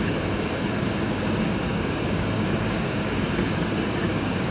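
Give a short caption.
Steady road noise inside a car's cabin as it drives slowly over packed snow: tyres rumbling on the snowy road with the engine running underneath.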